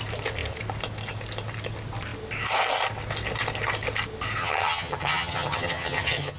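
Close-miked eating sounds: wet clicking chews of spicy noodles, with two loud slurps of noodles about two and four seconds in. A steady low hum runs underneath.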